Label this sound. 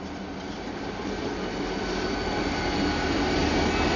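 train horn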